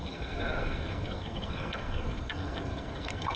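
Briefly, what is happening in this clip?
Birds chirping and singing in the background.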